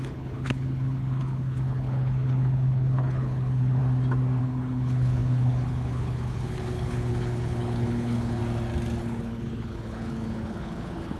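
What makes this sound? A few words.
engine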